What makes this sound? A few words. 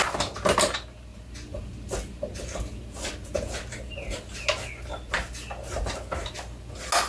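blender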